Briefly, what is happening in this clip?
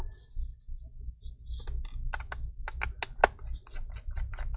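Irregular small clicks and taps from a Torx T5 screwdriver and fingers working screws out of a MacBook Air's logic board, over a steady low hum.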